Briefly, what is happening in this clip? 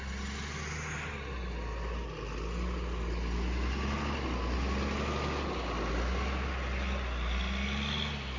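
Medium-duty tow truck's engine running under load as it pulls a fifth-wheel trailer, its pitch wavering as the throttle changes.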